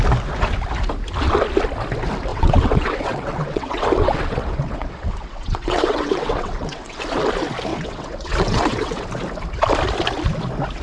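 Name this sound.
canoe paddle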